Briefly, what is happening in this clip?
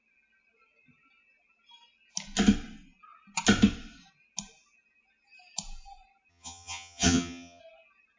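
Scattered clicks of a computer mouse and keyboard during editing.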